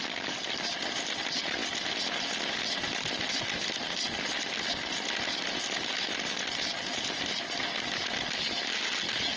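Riding noise picked up by a bicycle-mounted Cycliq camera rolling over asphalt: a steady crackly rush of wind and road, with dense rattling and clicking, briefly louder about nine seconds in.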